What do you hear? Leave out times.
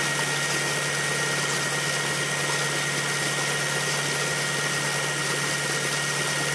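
Tractor engine running steadily, driving a tube well's turbine pump, over the continuous rush of sandy water gushing from the discharge pipe and splashing into the pit.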